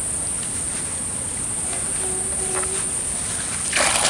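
Steady high-pitched chirring of insects, running unbroken.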